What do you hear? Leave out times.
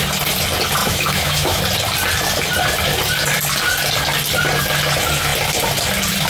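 A kitchen tap running steadily onto dishes in the sink while plates are washed by hand, with a light clink of crockery now and then.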